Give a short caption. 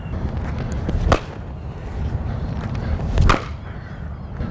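Cricket balls struck by a glue-repaired willow cricket bat.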